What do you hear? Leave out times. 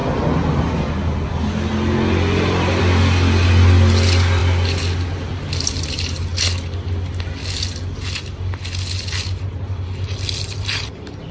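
Mesh stress ball filled with gel water beads being squeezed by hand, giving short wet squelching crackles, over a low hum that swells and fades.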